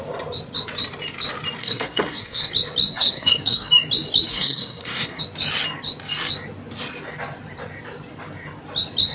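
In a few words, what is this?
bird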